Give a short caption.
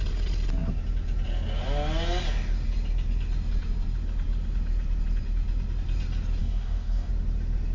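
An engine revved in short repeated bursts, its pitch rising with each one, over a steady low rumble.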